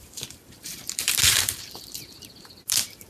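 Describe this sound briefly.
Dry dead twigs and branches crackling and snapping as a person steps and pushes through brush.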